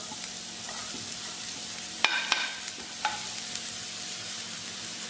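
Diced onions sizzling as they go into hot oil in a nonstick frying pan, with a wooden spatula scraping and stirring them. A few sharp taps come about halfway through.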